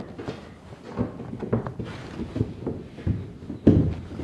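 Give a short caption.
Fiberglass trunk lid of a 1934 Ford coupe being pressed and shifted into its opening: a series of light knocks and thunks.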